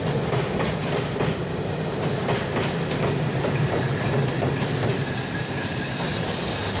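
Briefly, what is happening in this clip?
Empty Taki 1000 oil tank wagons rolling past during shunting, their wheels clacking steadily and repeatedly over the rail joints.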